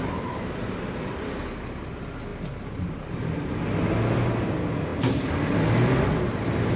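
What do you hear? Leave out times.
Engine of a Mack front-loader garbage truck heard from inside the cab, revving up and down repeatedly while the hydraulics work the lift. Short sharp clanks and hisses are scattered through it.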